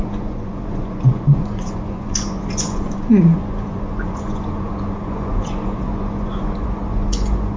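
Eating at a table: soft chewing and the squish of peeled grilled eggplant and fish pulled apart by hand, with scattered small clicks over a steady low hum. A short falling tone about three seconds in.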